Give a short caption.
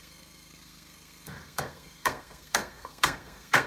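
Hand hammer driving nails into rough-sawn wooden siding boards.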